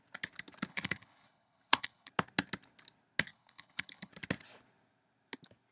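Typing on a computer keyboard: quick runs of key clicks with a short pause between them, as a username and password are entered. A couple of separate clicks follow near the end.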